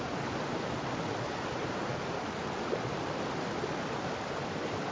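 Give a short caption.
Water pouring down fast underground.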